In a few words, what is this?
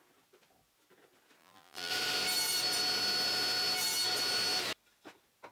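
cordless drill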